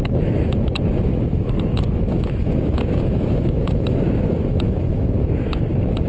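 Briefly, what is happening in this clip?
Wind buffeting a helmet-mounted GoPro's microphone as a mountain bike rolls down a dirt trail: a steady, loud rumble, with scattered sharp clicks and knocks from the bike jolting over bumps.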